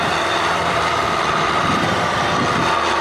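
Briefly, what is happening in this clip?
Kubota M6040SU tractor's diesel engine running steadily under load as it drives a rear rotary cultivator through the field soil, the tiller blades churning the earth.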